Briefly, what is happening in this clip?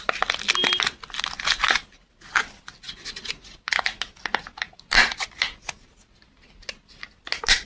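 Foil wrapper of a chocolate surprise egg crinkling and tearing as it is peeled off by hand, in bursts of rapid crackles with short pauses between.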